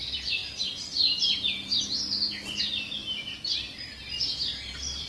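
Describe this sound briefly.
Morning chorus of birds: many small birds chirping and singing over one another in quick, overlapping high notes.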